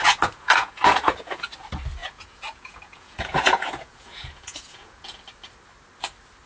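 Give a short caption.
Cardboard trading-card box being opened and handled by gloved hands: a cluster of scrapes, rustles and taps.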